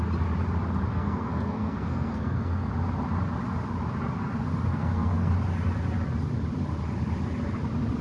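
Steady low outdoor rumble with a faint hiss above it, even in level throughout.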